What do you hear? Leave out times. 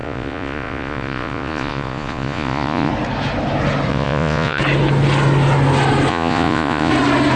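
Propeller airliner engines droning, growing steadily louder.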